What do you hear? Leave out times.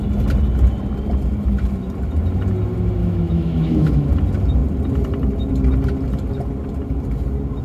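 Road and engine noise inside a moving Ford Crown Victoria: a steady low rumble.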